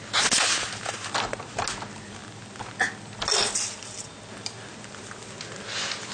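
Sharp knocks and clatter of a house window being shut. The loudest knock comes about half a second in and another about three seconds in, with a few lighter clicks between them.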